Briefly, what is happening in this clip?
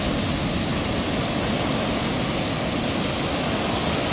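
Ocean surf: a steady rushing of breaking waves and whitewater, swelling and easing slightly.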